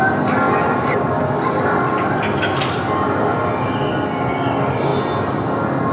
Soundscapes > Urban
Switzerland Bern church bells children birds
The church bells of Bern, with sounds of nearby children playing, birds singing, and occasional traffic. Recorded 26 April 2025 with Clippy EM272s.
bells, traffic, city, people, street, field-recording, children